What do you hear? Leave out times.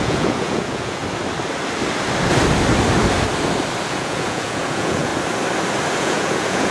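Ocean surf breaking on a sandy beach, a steady rush of waves.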